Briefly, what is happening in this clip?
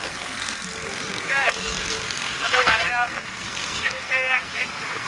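Steady road and traffic noise.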